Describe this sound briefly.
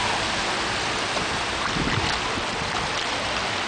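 Small waves washing onto a sandy beach, with wind on the microphone and a few scattered short clicks and knocks.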